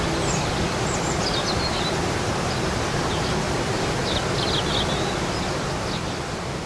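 Waterfall rushing steadily, with small birds giving two short runs of high chirps over it. The sound fades out near the end.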